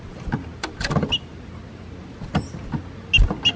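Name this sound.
songbird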